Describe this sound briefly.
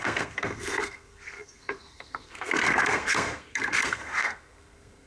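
Handling noise: bursts of clattering and rustling as a cordless inspection camera, its cables and a hard plastic case insert are lifted and moved. There are several bouts.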